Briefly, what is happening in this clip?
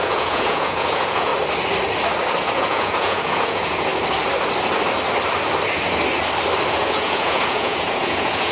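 Mine-train roller coaster cars running along the track, heard from on board.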